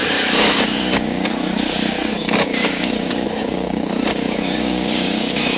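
Street traffic: several small engines running at once, their pitches drifting up and down against each other, with a few short sharp clicks.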